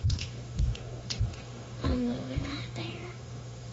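Checker pieces tapping and clicking on a game board as they are moved and set down, about five sharp taps in the first second and a half.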